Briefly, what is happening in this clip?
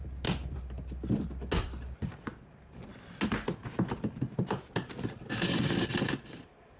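Hands pulling apart the rubber wiring boot at a 2001 Toyota Sienna's liftgate hinge.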